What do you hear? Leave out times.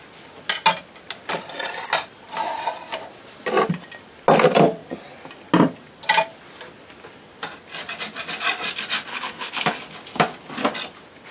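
Metal spatula scraping and knocking against a metal sheet pan while cutting and lifting out pieces of baked omelet. Scattered clinks and scrapes.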